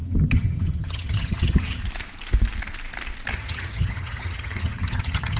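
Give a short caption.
A small audience applauding.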